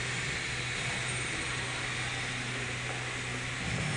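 Steady indoor ambient noise: an even hiss with a low hum underneath that breaks up near the end.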